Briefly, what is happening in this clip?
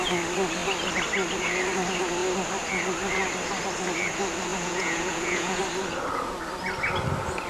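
Rainforest insects buzzing and droning.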